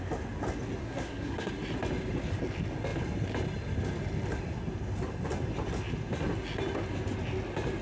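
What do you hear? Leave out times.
Ukrainian Railways passenger coaches rolling past as the train pulls out of the station, their wheels clattering over the rail joints in an irregular clickety-clack, with a steady tone running underneath.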